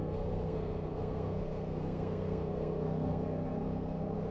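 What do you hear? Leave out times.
Yamaha R7's 689 cc parallel-twin engine and exhaust running at a steady highway cruise, the engine note holding nearly constant with small rises and dips in pitch.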